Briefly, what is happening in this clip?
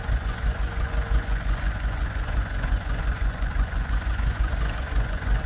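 Small farm tractor's engine idling with a steady rapid low pulsing.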